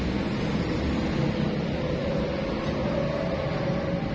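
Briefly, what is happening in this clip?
Steady mechanical hum and rumble of background noise.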